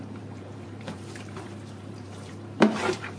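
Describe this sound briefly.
Hot melted duck fat poured from a plastic jug onto ground duck meat in a plastic crate, over a steady hum.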